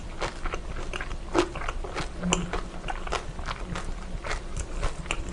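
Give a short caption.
Close-miked mouth sounds of a person chewing a mouthful of gimbap and kimchi: a dense run of wet smacks and crisp crunches.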